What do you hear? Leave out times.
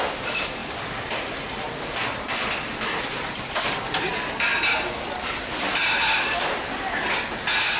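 Busy restaurant kitchen at work: food sizzling on the line amid the clatter of pans, plates and utensils, with indistinct voices in the background.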